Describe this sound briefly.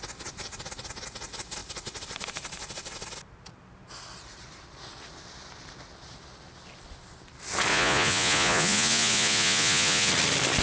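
Three small Flash Fountain ground fountains hissing and crackling as they spray sparks.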